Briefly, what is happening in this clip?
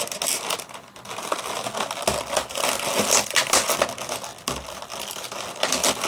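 Thin clear plastic blister tray of a toy package being handled and worked at, crinkling and crackling with many sharp snaps and clicks; the tray is taped shut and is being pulled open against the tape.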